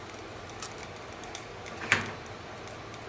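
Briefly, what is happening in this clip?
Chickpea stew heating in a steel pressure-cooker pot on a gas stove.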